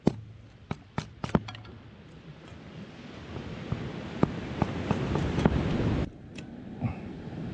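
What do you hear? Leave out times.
Split firewood pieces knocking against each other in a run of sharp separate clacks as they are stacked into a small fire, over a steady noise of surf and wind.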